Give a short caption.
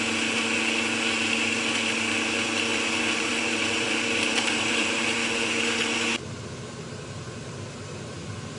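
Countertop blender with a glass jar grinding dry ingredients to a powder.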